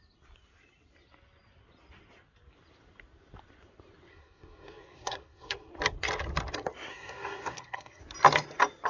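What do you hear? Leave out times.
Metal chain latch on a wooden field gate clinking and rattling as it is handled, with irregular knocks.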